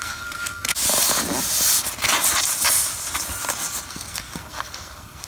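Origami paper rustling and scraping under the fingers as it is folded and pressed into creases, louder between about a half and two and a half seconds in.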